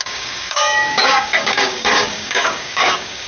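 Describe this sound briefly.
Metal spatulas scraping and clacking on the steel top of a Blackstone griddle as zucchini and yellow squash noodles are tossed, over steady sizzling.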